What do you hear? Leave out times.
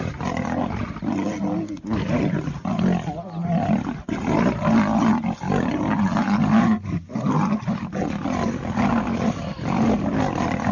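A lion and a tiger roaring and growling without pause as they fight.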